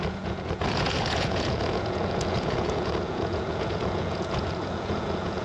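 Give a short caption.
Wind and road noise from riding an electric scooter along a paved city street.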